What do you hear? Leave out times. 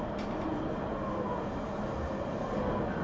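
Interior running sound of a Meitetsu 9500 series electric train: a steady rumble of wheels on rail.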